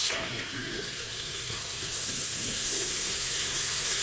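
Steak sizzling on a ridged electric grill plate, left uncovered. A loud hiss drops away just after the start, then the sizzle carries on steadily and grows slowly louder.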